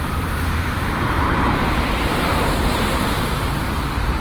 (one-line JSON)
{"title": "Sec., Danjin Rd., Tamsui Dist., New Taipei City - Traffic Sound", "date": "2016-04-16 06:12:00", "description": "Traffic Sound, In front of the convenience store, Aircraft flying through", "latitude": "25.24", "longitude": "121.46", "altitude": "23", "timezone": "Asia/Taipei"}